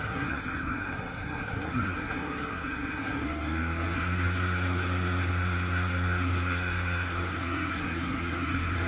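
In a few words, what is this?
ATV engine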